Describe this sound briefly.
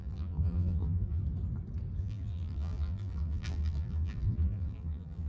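Small shaggy dog eating cooked rice from a metal tray: wet chewing with many short, scattered clicks, over a steady low rumble.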